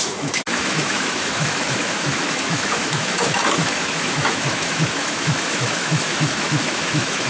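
Steady rush of a forest stream, with a low, regular pulse about three times a second underneath. About three seconds in there is a brief crackle of dry leaves and twigs underfoot.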